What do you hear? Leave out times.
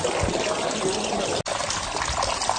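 Water from a stone village fountain trickling steadily into its stone basin, faint.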